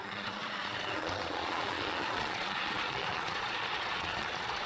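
Hornby Class 395 Javelin model train running along the track: the motor's whirr and the rolling of the wheels on the rails. It grows louder over the first second or so as the train comes close, then holds steady with faint ticking.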